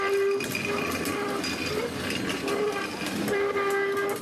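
Baltimore Transit PCC streetcar 7407 taking a tight curve: its steel wheels squeal against the rails in several drawn-out squeals, over clicking and clattering from the wheels on the track. The sound drops off near the end as the car moves away.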